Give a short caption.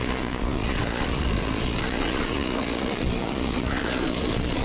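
Hardtail mountain bike rolling over a rough dirt trail: steady rumble of tyres and rattling of the bike, with a few sharp clicks and wind on the camera microphone.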